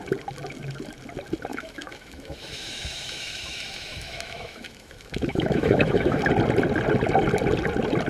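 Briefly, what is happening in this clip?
Scuba diver breathing through a regulator, heard underwater.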